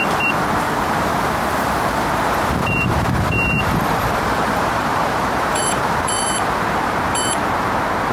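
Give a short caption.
Wind buffeting the microphone, with carp bite alarms giving short beeps at a few different pitches, some singly and some in quick runs of two or three.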